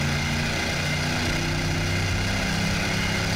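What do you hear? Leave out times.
Exhaust note of a 2003 Dodge Ram 1500 with an aftermarket Gibson exhaust, the truck accelerating through a road tunnel with the engine note climbing.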